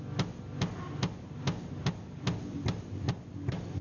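Rock band's drum kit hitting a steady beat, about two and a half hits a second, over low sustained guitar and bass notes. The hits are loud enough to overload the recording.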